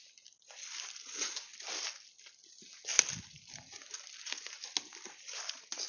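Footsteps crunching through deep dry leaf litter, a crunch every half second to second as people walk. About three seconds in comes one louder, sharper crack with a low thump.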